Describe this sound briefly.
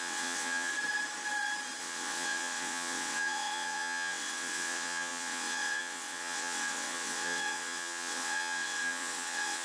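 CNC router spindle running with a steady high whine while its carving bit cuts into a wooden panel, the cutting noise swelling and easing as the bit moves through the wood.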